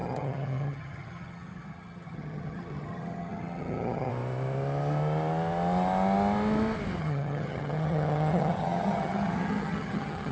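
Yamaha R6's inline-four engine through an Akrapovic exhaust, accelerating through the gears. Its pitch rises, drops at an upshift just over half a second in, climbs slowly to a second shift about six and a half seconds in, then rises again and holds steady.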